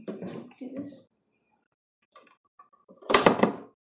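A Pie Face toy's spring-loaded plastic hand snapping up with a sudden sharp clack near the end, slapping whipped cream into the player's face.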